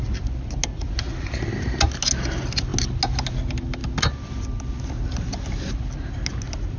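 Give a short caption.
Metal pick clicking and scraping inside the ignition lock cylinder housing on a Honda CRX's steering column: scattered light ticks.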